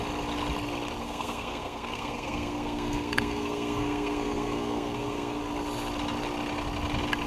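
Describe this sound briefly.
2021 Carrier Comfort heat pump outdoor unit running steadily in its defrost cycle, melting ice off the coil: a constant machine hum with several held tones, and a couple of faint ticks.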